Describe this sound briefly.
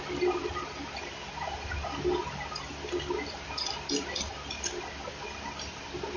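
Someone eating from an aluminium foil tray with a metal spoon: light clicks and scrapes of the spoon against the foil, with wet chewing sounds, over a steady low hum.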